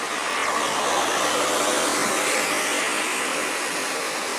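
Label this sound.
water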